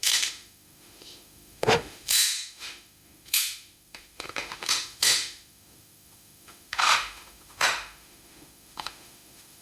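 About a dozen sharp, irregular clicks and knocks as an inside-the-waistband pistol holster is handled and settled into the tied drawstring waistband of thin pajama pants.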